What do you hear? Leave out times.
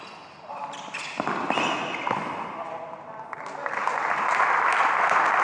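Indoor tennis match audio: a ball bouncing on a hard court and being struck by rackets, with short bursts of voices in a large hall.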